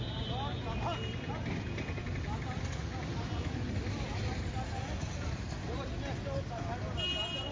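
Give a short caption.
Road traffic at a busy junction.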